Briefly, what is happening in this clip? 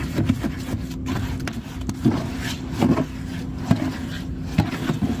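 Spatula scraping and knocking around the inside of a bucket of wet concrete mix in quick, irregular strokes, over a steady low hum.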